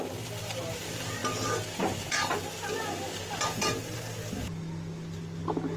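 Sliced bitter gourd and onion sizzling in oil in a metal kadai while a metal spoon stirs them, with several sharp clinks and scrapes of the spoon against the pan. The sizzle cuts off abruptly about three-quarters of the way in, leaving a low steady hum with a few light clicks.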